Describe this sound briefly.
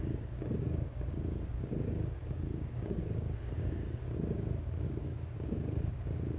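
A house cat purring close to the microphone.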